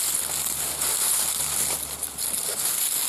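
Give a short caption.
Dry fallen leaves rustling and crackling in uneven bursts as a wool blanket bedroll is pressed and rolled tightly over them and leather straps are pulled around it.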